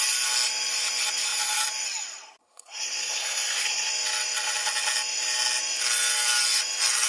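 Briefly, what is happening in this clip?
Gouge cutting into a spinning cherry wood bowl blank on a Record Power lathe: a continuous scraping hiss of shavings being taken, over the steady hum of the lathe.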